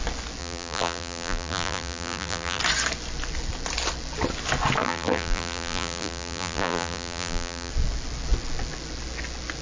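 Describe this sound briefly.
Foil wrappers of Panini Absolute basketball card packs crinkling and tearing as they are opened by hand, with scattered sharp rustles and clicks of cards and packaging being handled.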